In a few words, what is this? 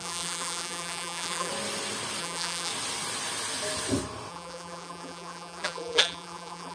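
facial mist machine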